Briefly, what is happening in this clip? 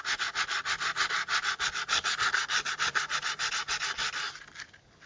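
Abrasive paper rubbing on a metal lure blank in quick back-and-forth strokes, in two spells.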